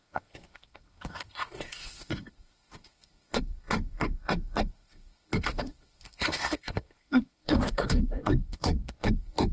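Three runs of quick, sharp knocks on wood and stone of a wall hive's opening, about four a second, the last run the longest.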